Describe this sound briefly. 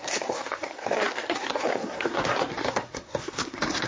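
Small cardboard box being handled and opened by hand, its flaps scraping and rustling in a dense, irregular run of short scrapes and clicks.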